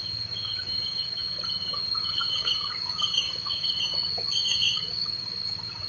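Steady, high, thin insect drone, such as a cricket's continuous trill, with faint scattered chirps.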